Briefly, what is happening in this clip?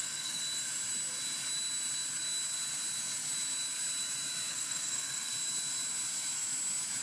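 Learjet 25's number 1 engine, a General Electric CJ610 turbojet, running on the ground with a steady high-pitched turbine whine over a jet rush.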